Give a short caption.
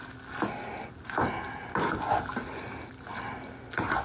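A wooden spatula stirring and tossing spaghetti in a frying pan. Its wood knocks and scrapes against the pan at an irregular pace, mixed with wet stirring sounds from the sauced noodles.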